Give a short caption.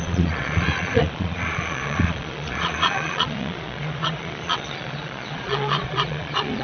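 Egyptian geese honking.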